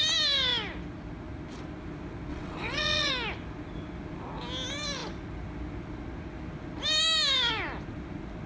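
Young kitten meowing loudly four times, each call rising and then falling in pitch, the third softer and the last the longest. It meows as it is petted on the head, which the owner takes for anger at being petted.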